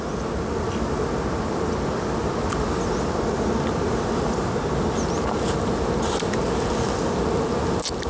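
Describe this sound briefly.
Honey bees buzzing in a steady drone around freshly cut brood comb.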